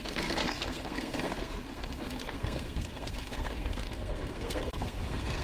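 YT Capra mountain bike descending a dirt trail: steady wind rumble on the camera microphone with tyres rolling over dirt, and short sharp clicks and rattles from the bike over bumps.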